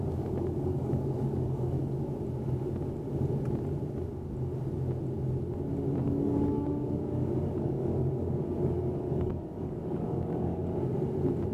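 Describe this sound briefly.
2010 Acura TSX's K24 four-cylinder at freeway speed, heard from inside the cabin: a steady low engine and intake drone through a CT-Engineering Icebox cold-air intake, mixed with road noise.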